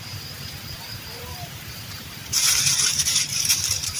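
Outdoor ambience of a steady, faint high insect drone with a few faint bird calls. A little past halfway, a louder rustling and scraping lasts about a second and a half.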